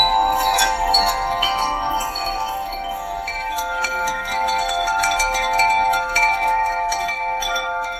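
Wind chimes ringing: many overlapping random strikes over a few long sustained tones, growing gradually softer.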